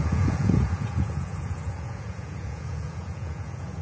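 Wind buffeting the microphone as a low, gusty rumble, strongest in the first second or so, over the distant hum of a Boeing 737 airliner's jet engines as it taxis.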